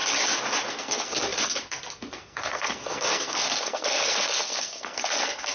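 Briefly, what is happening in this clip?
Brown kraft paper bag crinkling and rustling loudly as it is handled and rummaged in.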